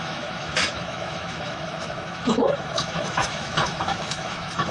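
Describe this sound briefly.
Scattered small clicks and taps of a knife and hands working over a metal colander in a kitchen sink as shrimp are cleaned.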